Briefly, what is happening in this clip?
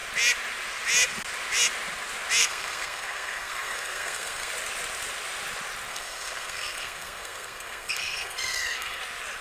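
Water birds calling off and on with short, high-pitched, harsh calls.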